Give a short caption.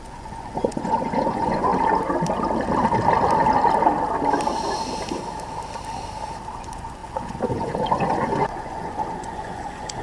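Scuba diver breathing through a regulator underwater.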